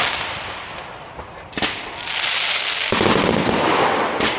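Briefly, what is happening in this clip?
Fireworks show.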